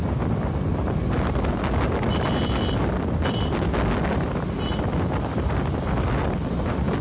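Wind buffeting the microphone of a moving motorcycle, over a dense, steady rumble of the ride and passing road traffic. A few short high beeps sound about two and a half to four and a half seconds in.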